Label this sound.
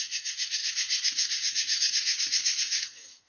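wind-up toy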